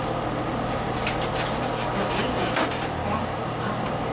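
Kitchen knife chopping carrot and cilantro on a cutting board: a few scattered knocks, one louder about three seconds in, over a steady low hum.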